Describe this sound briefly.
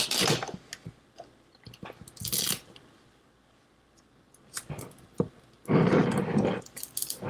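Handling and tool noise from taking apart a Seagate ST410800N hard drive.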